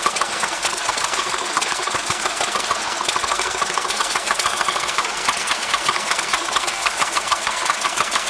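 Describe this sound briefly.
Vintage single-cylinder stationary engines running steadily.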